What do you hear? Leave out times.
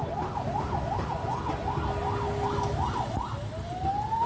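Siren sounding.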